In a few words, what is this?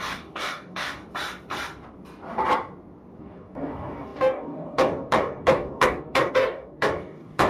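hammer and anvil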